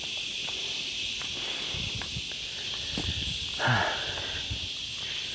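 Steady high-pitched chorus of insects droning, with the soft footsteps and breathing of someone walking uphill and a short louder breath about three and a half seconds in.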